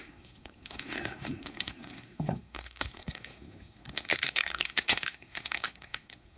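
Wrapper of an O-Pee-Chee hockey card pack being torn open and crinkled by hand: irregular crackling and rustling, denser in two spells in the middle.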